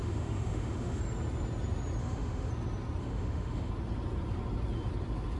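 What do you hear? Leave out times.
Semi truck's diesel engine and road noise heard from inside the cab, a steady low drone while driving along the highway.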